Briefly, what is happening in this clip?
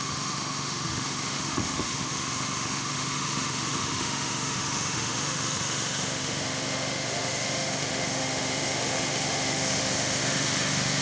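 Hand tractor (turtle tiller) powered by a 12 HP Yamma single-cylinder diesel engine, running steadily under load as it churns through deep paddy mud.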